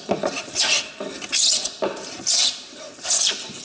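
Smoothing plane cutting shavings from a laminated wooden board in quick push strokes: a hissing swish on each stroke, four strokes, roughly one every second.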